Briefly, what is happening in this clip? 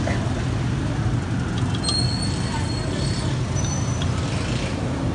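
Busy street ambience: a steady low rumble of traffic with background chatter.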